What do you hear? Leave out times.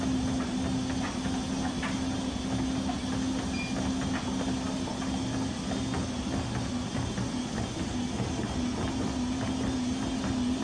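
K-Mill 360 multi-directional treadmill prototype running under a walker: a steady motor hum over the rumble of the moving belt, with footsteps on the belt.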